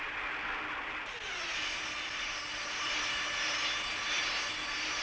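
Sawmill band saw and its machinery running with a steady whine. About one and a half seconds in, one tone slides down in pitch and then holds steady under higher ringing tones.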